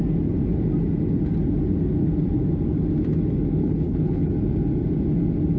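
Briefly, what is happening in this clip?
Steady cabin drone of a Boeing 757-200 climbing, heard from inside the cabin: engine and airflow noise as a constant low rumble with a faint steady hum.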